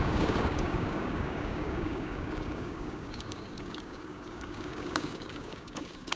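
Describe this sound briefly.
Wind buffeting the microphone, with road rush from an electric scooter riding fast on asphalt.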